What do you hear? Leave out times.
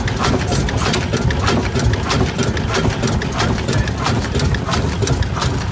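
1905 Crossley Bros. Type S single-cylinder horizontal stationary engine running steadily.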